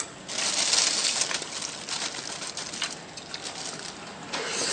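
Plastic food packaging rustling and crinkling in irregular bursts, with small clicks between them.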